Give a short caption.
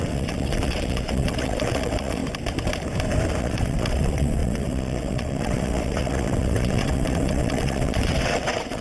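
Mountain bike ridden fast down a dirt forest trail: wind rushing on the microphone, tyre rumble, and a constant clatter of chain and frame over roots and bumps.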